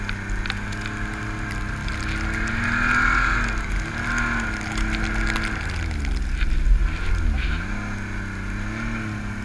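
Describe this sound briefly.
Ski-Doo MXZ Renegade's 1200 4-TEC three-cylinder four-stroke engine working hard through deep powder, its pitch rising and falling again and again as the throttle is worked.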